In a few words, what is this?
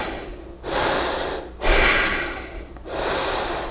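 breathing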